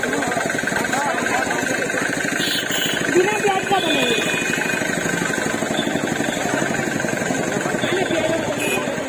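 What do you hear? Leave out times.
Busy street-market background: several voices talking at once over a steady mechanical hum and hiss.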